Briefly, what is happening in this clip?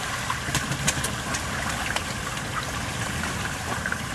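Ducks splashing and bathing in a shallow tub of water, faint and steady.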